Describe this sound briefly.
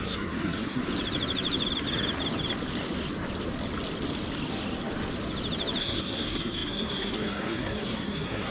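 Outdoor ambience: a steady low rumble of background noise.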